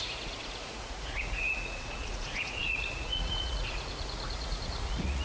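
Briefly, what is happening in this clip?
Woodland songbirds chirping and trilling, with calls overlapping throughout.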